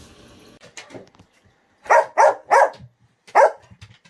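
A dog barking: four short, sharp barks, three in quick succession and then one more about a second later.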